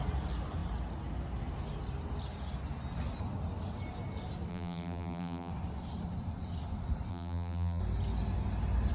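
Wind buffeting the microphone as a low, uneven rumble that swells near the end.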